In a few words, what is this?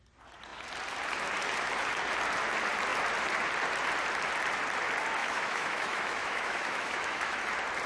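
audience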